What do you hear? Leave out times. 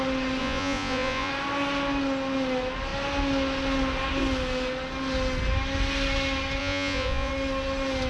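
Claas Jaguar 940 forage harvester chopping grass: a steady high mechanical whine over the engine running under load.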